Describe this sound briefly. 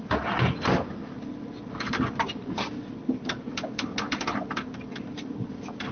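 Computer power supply slid by hand into the bottom of a steel PC case.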